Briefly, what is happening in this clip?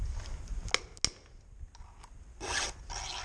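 Round chainsaw file stroked by hand across the cutters of a skip-tooth, round-ground saw chain, sharpening each tooth.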